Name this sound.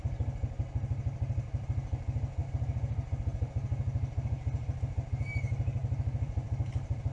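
engine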